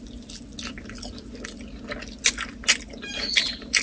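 A person chewing a bone-in chicken wing, with four sharp wet mouth smacks in the second half.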